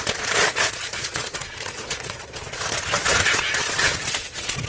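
Clear plastic wrapping crinkling as hands pull it off a bundle of small diamond-painting drill bags, with the loudest crackles about a second in.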